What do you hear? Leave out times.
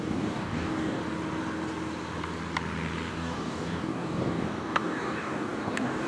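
Deutz-Fahr tractor engine running steadily while pulling a McHale F5500 round baler at work.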